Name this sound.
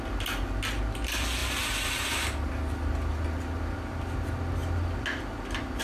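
cordless drill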